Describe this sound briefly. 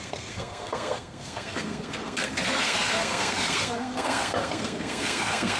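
A shovel scraping loose volcanic ash across clay roof tiles in repeated gritty strokes.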